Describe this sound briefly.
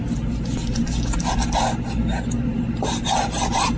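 A long kitchen knife sawing back and forth through a cooked rib steak, the blade scraping a wooden cutting board. The rasping strokes come in two short runs, with a small click between them.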